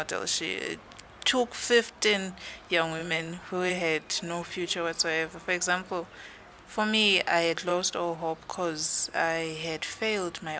Makokoba, Bulawayo, Zimbabwe - Thembele and Juliette, two young filmmakers talk their dreams….
We made this recording in a sculptor’s studio at the far end of NGZ’s big courtyard, sitting between large metal bits of sculptures… Thembele Thlajayo and Juliette Makara are two young filmmakers trained at Ibhayisikopo Film Academy by Priscilla Sithole. Here they talk about their new perspectives on life after the training and the dreams they are pursuing now as filmmakers…
The full interview with Thembele and Juliette is archived here: